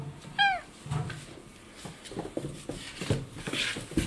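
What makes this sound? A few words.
cat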